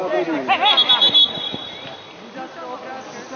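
Men's voices calling out around an amateur football pitch, with a loud burst of shouting about half a second in. Over the shouting comes a short, high, trilling referee's whistle.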